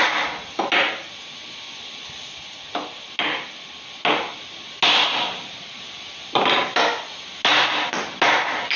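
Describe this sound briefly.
Hammer striking a chisel into the wooden backrest of a bench: about two dozen sharp knocks at an uneven pace, with short pauses between runs of blows.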